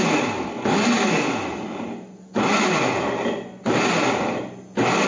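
Mallory Taurus glass-jar blender pulsed again and again, chopping chunks of apple in lemon water. Each burst starts suddenly and then winds down with a falling pitch over about a second, about five pulses in all.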